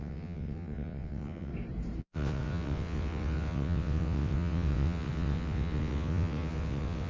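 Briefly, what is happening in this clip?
Wheel loader's diesel engine rumbling as it pushes snow.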